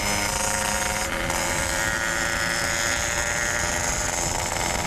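Yamaha RX-King's two-stroke single-cylinder engine running at a steady cruise through a packing-power aftermarket muffler, with wind buffeting the microphone.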